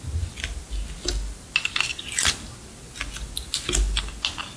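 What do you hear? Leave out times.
Slime being kneaded and stretched by hand, making irregular sharp sticky clicks and crackling pops.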